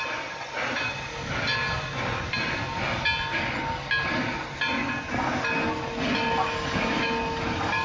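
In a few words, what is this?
steam locomotive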